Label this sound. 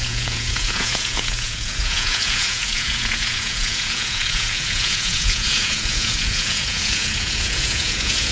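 frying meat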